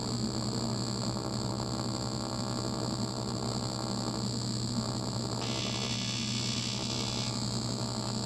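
AC TIG welding arc on 6061 aluminium, buzzing steadily as a bead is run to fill a drilled hole, then cutting off near the end as the arc is broken.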